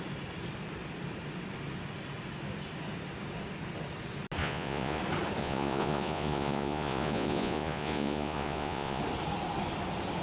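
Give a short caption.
Steady rumble of an R142 subway car running at speed, heard from inside the car, with the clatter of wheels on track.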